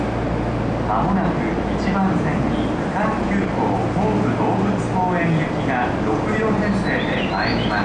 Hikifune train station, platform - birds from speakers
platform on the train station. train idling, announcement, bell indicating train arrival, bird chirps played from speakers (yep, these are not real birds), door closes, train departing. (roland r-07)